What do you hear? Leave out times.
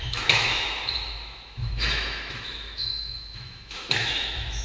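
Squash rally.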